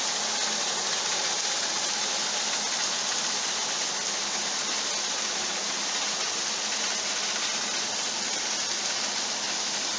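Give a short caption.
Electric-motor grain auger running steadily, with a steady hum under the rushing hiss of grain moving through the tube and pouring out.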